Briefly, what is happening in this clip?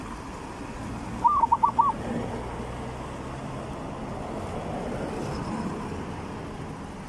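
Zebra dove cooing.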